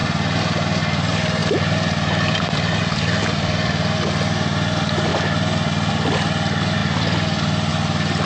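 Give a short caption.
Small engine of a walk-behind rice transplanter running steadily under load as the machine works through a flooded paddy.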